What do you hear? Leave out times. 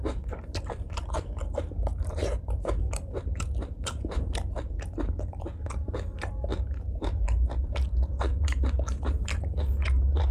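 Close-miked eating sounds: a person biting and chewing crunchy food, green vegetable stems and fried fish, as a steady stream of crisp crackling crunches and wet chewing clicks.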